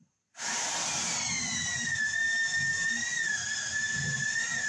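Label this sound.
drill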